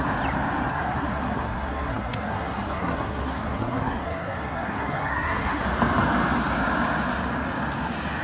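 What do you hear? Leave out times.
Road traffic passing on a busy street: a steady wash of tyre and engine noise.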